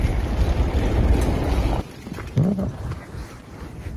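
Wind noise buffeting the microphone, which stops abruptly about halfway through; then a quieter outdoor background with one brief rising vocal sound.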